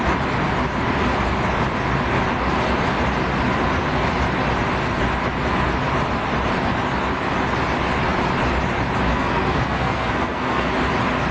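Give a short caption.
Steady, unbroken running noise of a moving vehicle, with a faint steady tone over it.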